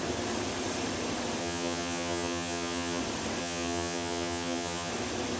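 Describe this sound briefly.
Blower door fan running steadily, holding the house depressurized for a single-point air-leakage reading at 50 pascals.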